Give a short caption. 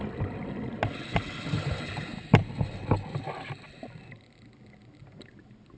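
Scuba diver breathing underwater: the regulator's exhaled bubbles gurgle in several long bursts full of small pops, with quieter gaps between breaths.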